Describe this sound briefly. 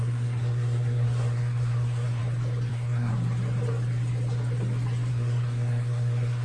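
Aquarium water circulating: a steady trickling and bubbling over a constant low pump hum.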